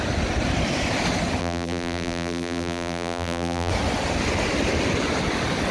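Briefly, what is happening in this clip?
Ocean surf washing onto the beach.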